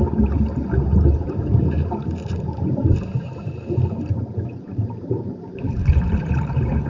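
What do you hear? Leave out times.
Scuba regulator breathing heard underwater.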